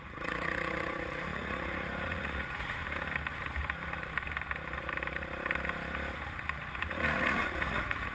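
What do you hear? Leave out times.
Dirt bike engine heard from the rider's helmet while riding a dirt trail, its pitch rising and falling as it revs, with wind noise and clatter over bumps.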